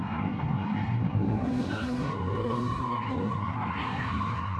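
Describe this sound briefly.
Drift cars sliding through the course, their engines revving up and down again and again, with tire squeal and skidding.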